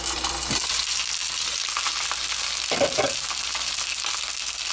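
Glazed mackerel fillet sizzling and crackling in a nonstick frying pan, the sizzle turning louder and brighter about half a second in as the glass lid comes off. A short low sound cuts in about two and a half seconds in.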